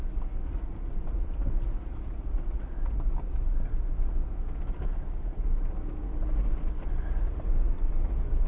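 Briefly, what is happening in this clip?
Land Rover Defender L663 driving slowly over a rocky track, heard as a steady low rumble with small knocks and rattles.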